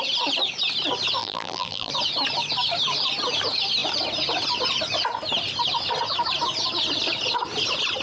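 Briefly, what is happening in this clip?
A crowd of young chicks peeping continuously, many short high-pitched calls overlapping without a break while they feed.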